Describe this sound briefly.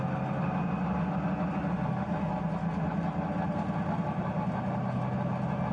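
Volvo B9TL Wright Gemini 2 double-decker bus's six-cylinder diesel engine running loud under way, heard from the upper deck, with a whine that rises and falls in pitch several times as the bus pulls through its gears.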